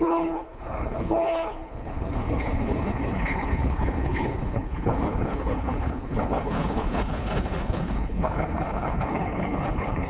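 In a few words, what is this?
freight train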